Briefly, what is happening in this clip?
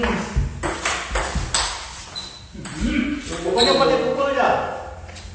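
Table tennis ball being struck back and forth with paddles and bouncing on the table, a run of sharp clicks in quick rallies broken by short pauses.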